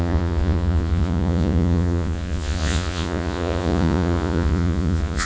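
Wind buffeting the microphone with a steady low rumble, over the wash of sea surf. A short click sounds near the end.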